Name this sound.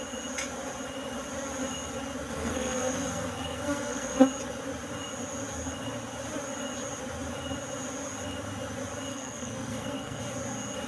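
honey bees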